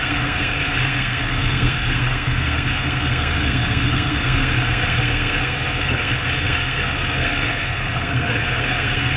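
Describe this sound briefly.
BMW touring motorcycle cruising at steady speed: a constant rush of wind and road noise over the low drone of its engine.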